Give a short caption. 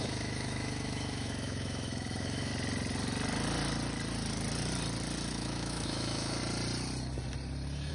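Quad (ATV) engine running under way, its pitch rising and falling with the throttle.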